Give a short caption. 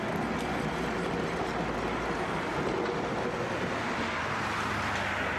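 Heritage electric tram running past on street track, a steady rumble of wheels on the rails and a low motor hum.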